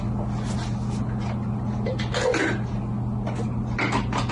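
Things being handled in a kitchen: a few light knocks and clacks, the loudest about two and a half seconds in, over a steady low hum.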